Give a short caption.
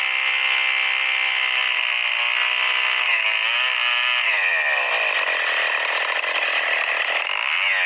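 STIHL 070 two-stroke chainsaw running under load as it rips lengthwise through a Merbau hardwood log. The engine's pitch wavers, dipping and picking up again several times as the throttle is worked and the chain bogs in the cut.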